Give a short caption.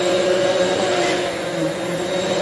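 Hoover Swivel XL Pet upright vacuum running on a rug, a steady motor whine with its brushroll driven by a good belt.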